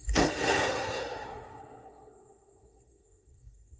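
A single shot from a James River Armory Gallant, a Galil-pattern 5.56 mm rifle, about half a second in, followed by a long echo that fades over about a second and a half.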